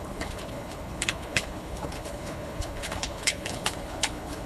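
A puppy moving about on a concrete floor: about nine scattered light clicks and taps, over a faint steady hum.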